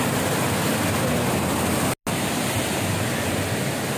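Ocean surf washing onto a rocky reef shore: a steady, dense rush of waves. The sound cuts out completely for an instant about two seconds in.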